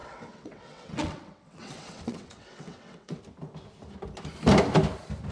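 Knocks and bumps of a wooden base kitchen cabinet being shifted and pushed into place against a wall. There is one knock about a second in, and a louder cluster of bumps near the end.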